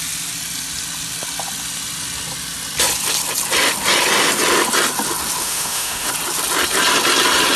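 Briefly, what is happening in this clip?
Tomatoes and a head of iceberg lettuce set into a stainless mesh colander in a sink, with scattered light knocks and taps.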